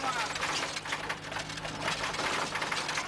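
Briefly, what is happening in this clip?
Off-road vehicle driving over a rough dirt track, heard from inside the cab: dense, continuous rattling and knocking of the body and roll cage over the steady engine.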